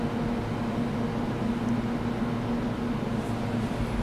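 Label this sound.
machine hum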